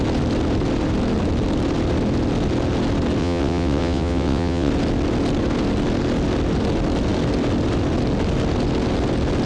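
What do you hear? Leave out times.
MerCruiser 496 Mag HO 8.1-litre V8 in a Pantera 24 powerboat, running hard at steady high revs over the rush of wind and water.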